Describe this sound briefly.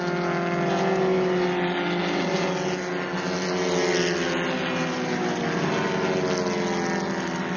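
Several small race-car engines running at racing speed, their notes overlapping and rising and falling in pitch as the cars accelerate, lift off and shift, over a steady low engine drone.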